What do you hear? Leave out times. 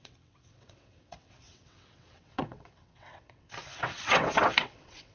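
Hardcover picture book being opened and its pages turned by hand: a soft tap.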